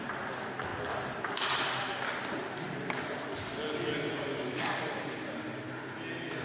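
Table tennis ball clicks off bats and table in a rally, then bounces away. The loudest hits, about one and a half and three and a half seconds in, are sharp pings with a short high ring, echoing in a large sports hall.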